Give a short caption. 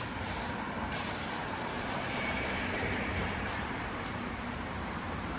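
Street traffic: a motor vehicle running past.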